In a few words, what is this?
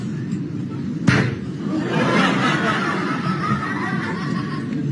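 audience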